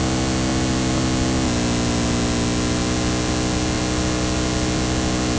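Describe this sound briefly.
Steady electrical mains hum with its overtones under a hiss of static.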